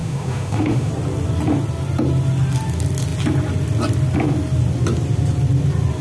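A fork clicking and scraping against the metal cups of a wingko mould as the cooked cakes are turned and lifted out. The clicks are light and irregular, about one a second, over a steady low hum.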